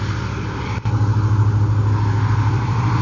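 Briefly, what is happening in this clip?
Diesel locomotive engine running as it hauls a train, a steady low drone that grows louder as the train approaches. Two short, faint bird chirps come early on.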